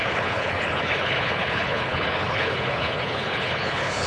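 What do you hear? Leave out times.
Steady drone of a powered paraglider's paramotor engine and propeller in flight.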